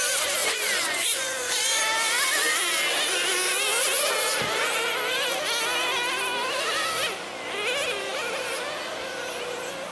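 Several nitro RC sedans' small two-stroke glow engines buzzing at high revs, their overlapping pitches rising and falling as the cars accelerate and brake around the circuit.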